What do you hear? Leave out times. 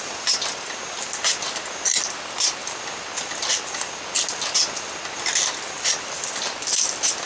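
Folded sandpaper rubbing along the ends of thin coated wire to strip off the insulation: a faint series of short, irregular scratching strokes.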